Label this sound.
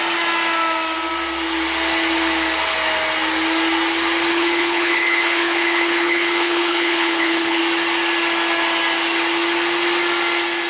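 router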